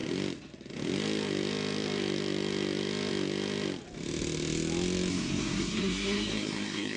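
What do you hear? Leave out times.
The engine of a giant-scale radio-controlled Stinson model plane, running steadily.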